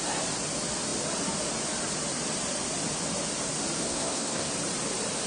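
Tall waterfall plunging onto rock and shallow water: a steady, even rush of falling water and spray.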